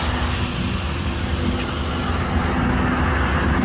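Steady low rumble and road noise of a moving vehicle, with a faint steady hum.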